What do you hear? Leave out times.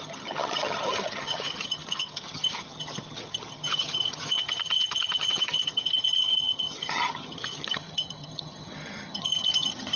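A German Shorthaired Pointer wades out of the water through grass and reeds.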